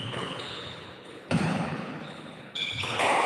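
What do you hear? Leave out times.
Squash rally.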